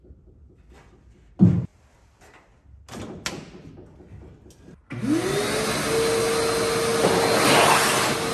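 A few wooden knocks as a 2x4 roof brace is handled in the car shell. Then a shop vacuum switches on about four and a half seconds in: its motor whine rises quickly and holds steady under a loud rush of air.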